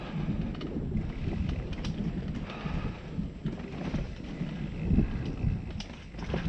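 Mountain bike rolling fast over a dirt singletrack, heard from a camera on the rider: rough tyre and frame rumble with clicks and rattles from the bike, mixed with wind buffeting the microphone. A harder knock comes about five seconds in.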